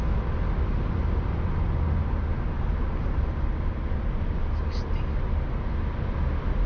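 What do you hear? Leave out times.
Steady low engine and road rumble of a car heard from inside the cabin while driving along at speed.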